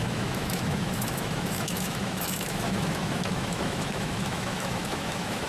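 Rain heard from inside a car: scattered drops ticking on the roof and glass over a steady low rumble.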